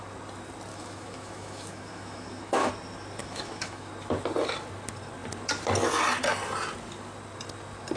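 Steel spoon stirring and scraping hot-water rice-flour dough in an aluminium pressure-cooker pot, with scattered metal clinks against the pot. A single loud clank about two and a half seconds in, then a longer stretch of scraping about five and a half seconds in.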